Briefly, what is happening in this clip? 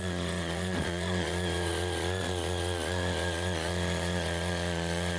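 CY80 walk-behind power tiller's small engine running steadily under load as its rotary tines till cloddy soil, its pitch wavering slightly as the load changes.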